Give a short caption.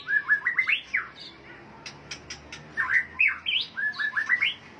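White-rumped shama singing.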